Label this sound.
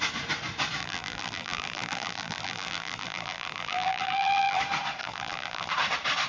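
steam locomotive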